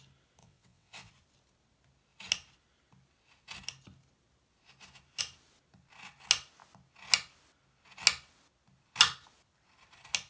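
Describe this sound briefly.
Kitchen knife cutting through a dry, crumbly Lush bubble bar on a marble-and-wood cutting board.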